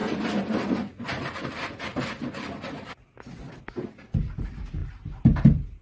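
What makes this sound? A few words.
trowel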